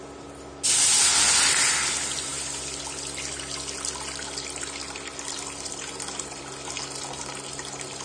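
Water poured into an empty stainless-steel kadai, beginning with a loud splash on the bare metal about half a second in, then settling into a steady, softer pour as the pan fills and tapering off near the end. A steady hum from the induction cooktop runs underneath.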